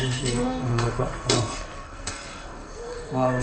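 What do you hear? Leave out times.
A metal spoon scraping and clinking in a stainless steel pot as soup is served out, with a few sharp clinks.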